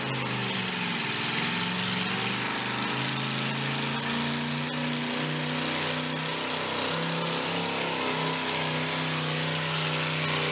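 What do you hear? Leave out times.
Small antique pulling tractor's gas engine running hard under load as it drags a weight-transfer sled.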